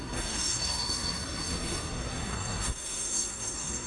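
Steel wheels of passing ethanol tank cars squealing on a sharp curve, several high-pitched tones at once over a steady rolling rumble. A single clank about two and a half seconds in.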